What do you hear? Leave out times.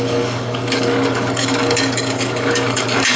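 Drill press running with a steady motor hum while its bit drills through a flat metal bar, with stretches of gritty cutting noise.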